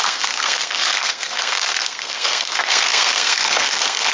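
Thin plastic carrier bag crinkling and rustling as a carded toy in a blister pack is pulled out of it, with many small crackles throughout.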